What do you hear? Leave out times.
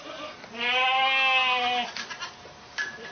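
Alpine dairy goats bleating.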